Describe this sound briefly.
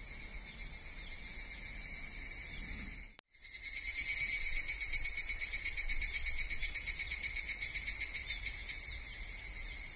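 Crickets trilling in a steady, high-pitched chorus.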